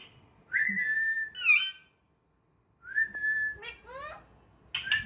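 Alexandrine parakeet whistling: a held, level whistle note followed by a rising, chirpy call, repeated three times, with short harsh notes at the start and about four and a half seconds in.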